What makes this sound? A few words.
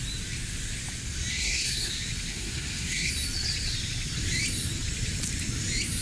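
cat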